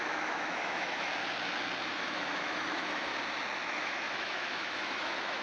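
Steady hiss of car tyres on wet tarmac from driving on a rain-soaked road.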